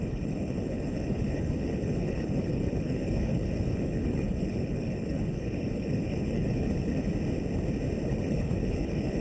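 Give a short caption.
Wind buffeting the microphone of a camera mounted on the front of a moving car, together with the car's road noise.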